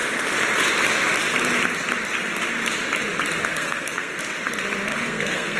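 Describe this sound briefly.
Audience applauding.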